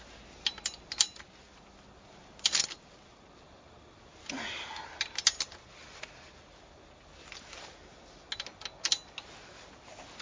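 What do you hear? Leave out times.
Socket wrench and extension clinking against a car's rear wheel hub and drum-brake backing plate: scattered sharp metallic clicks and clinks, some ringing briefly.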